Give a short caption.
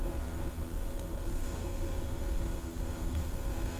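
Steady low electrical mains hum, with a few faint clicks as plugs and sockets are handled.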